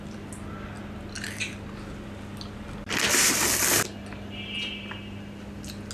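A clear plastic bag of small coloured pebbles rustling and crinkling for about a second as a hand rummages in it, about two and a half seconds in; otherwise a quiet room with a few faint ticks.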